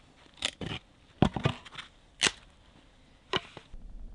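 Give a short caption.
Firewood being split into kindling: a series of sharp wooden cracks and knocks at irregular intervals, some of them loud.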